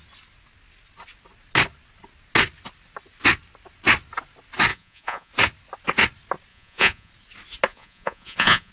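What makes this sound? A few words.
power tools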